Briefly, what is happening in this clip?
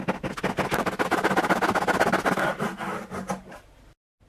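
Japanese dozuki backsaw cutting through black walnut.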